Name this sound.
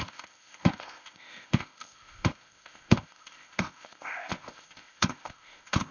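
digging tool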